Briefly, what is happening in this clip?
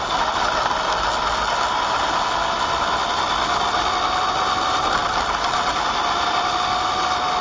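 Axial Wraith RC truck's electric motor and two-speed gearbox, set in high, whining as it drives over dirt and grass, the pitch drifting slowly with speed.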